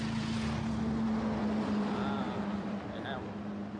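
A small motorbike passes close by on the road, its engine and tyre noise swelling over the first two seconds and then fading. A steady low hum runs underneath.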